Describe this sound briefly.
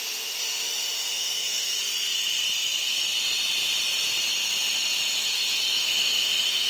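Handheld angle grinder cutting along the edge of a marble slab with a cutting disc.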